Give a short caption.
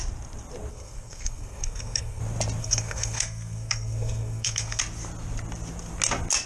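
Pistol-caliber carbine firing.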